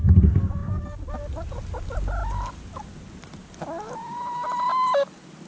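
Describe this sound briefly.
Free-range laying hens clucking and calling.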